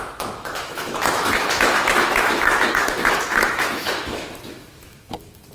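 Small audience applauding, swelling over the first second and dying away after about five seconds.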